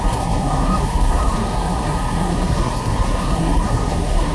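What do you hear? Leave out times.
A faint, steady high-pitched tone, broken by brief irregular dropouts, over a low outdoor rumble.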